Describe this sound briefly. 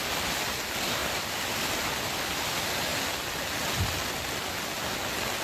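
Steady hiss of rain falling on the greenhouse's plastic cover.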